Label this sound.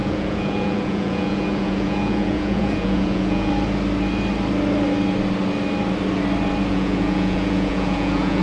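truck engine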